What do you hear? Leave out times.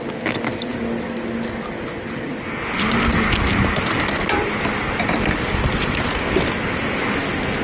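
Scattered handling clicks and knocks as a new evaporative cooler motor is set onto its metal mounting bracket.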